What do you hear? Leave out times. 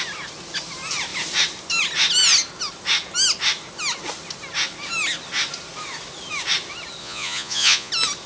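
Birds calling.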